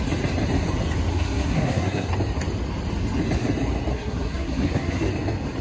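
Freight train cars loaded with waste containers rolling past at speed: a steady low rumble of steel wheels on rail with occasional faint clicks.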